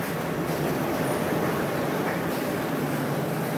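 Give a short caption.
Diesel train standing at the platform with its engine running steadily, a loud, even rumble with a low hum.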